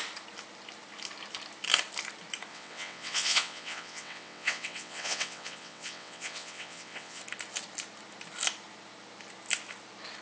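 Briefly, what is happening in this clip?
A Siamese cat chewing and crunching through a meadow vole.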